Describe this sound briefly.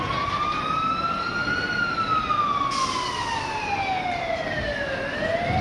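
Emergency vehicle siren sounding a slow wail.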